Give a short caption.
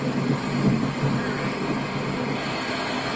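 Steady low rumble of a running motor, with no clear start, stop or change in pitch.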